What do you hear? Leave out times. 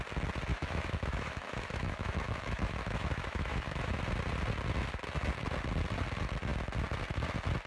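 A long string of red firecrackers going off in a continuous rapid crackle of bangs, loud and without a break.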